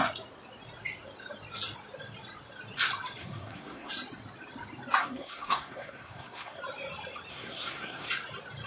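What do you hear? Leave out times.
Water dripping inside a rock cave.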